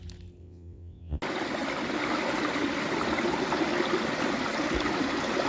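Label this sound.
spring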